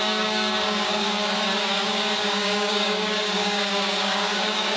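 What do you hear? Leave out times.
Quadcopter drone hovering close by, its four propellers giving a loud, steady buzzing whine that holds one pitch.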